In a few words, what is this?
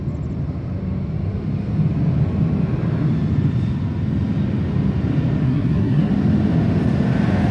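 school bus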